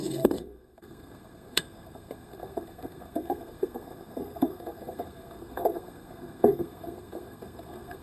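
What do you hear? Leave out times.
Onboard GoPro audio from a high-altitude rocket in flight: a muffled low rumble with scattered knocks and clicks.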